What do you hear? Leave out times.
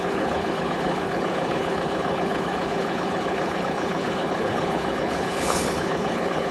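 An idling engine's steady hum.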